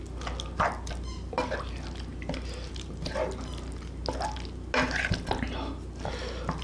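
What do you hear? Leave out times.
Wooden spoon stirring and mixing rice into a saucy octopus stir-fry in a pan, with irregular scrapes and knocks against the pan.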